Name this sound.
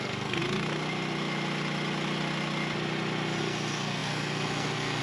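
sawmill engine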